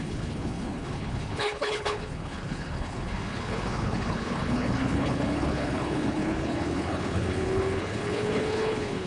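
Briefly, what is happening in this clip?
City bus engines running as the buses pull away one after another.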